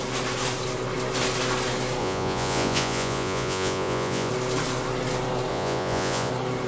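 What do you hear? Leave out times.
A steady hum from a kitchen appliance, with a few scattered clinks and knocks of pots and utensils.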